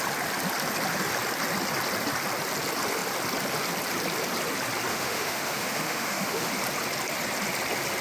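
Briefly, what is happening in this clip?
Stream of water running steadily, an even unbroken rush.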